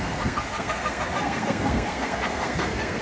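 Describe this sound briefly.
A flock of mallards and other waterfowl on a lake calling, many short quacks and honks overlapping, over a low wind rumble on the microphone.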